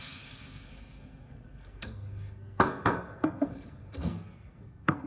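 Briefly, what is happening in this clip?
Espresso machine steam wand purged.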